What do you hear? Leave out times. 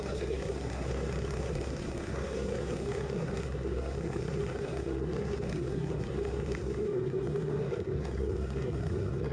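Small motorboat's engine running steadily under way, a constant drone with no change in speed.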